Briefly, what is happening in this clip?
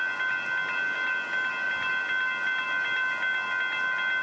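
Railroad crossing warning bell ringing continuously in rapid, even repeated strokes, its steady metallic tones sounding while the crossing signals are active.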